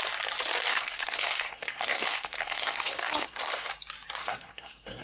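Clear plastic packaging crinkling as hands handle a bag of flexible circular-needle cables. Dense crinkling that thins out and grows quieter in the last two seconds.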